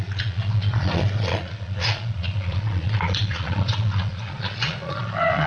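A rooster crowing in the background for about a second near the end, over soft clicks of fingers picking at rice on a banana leaf and a steady low hum.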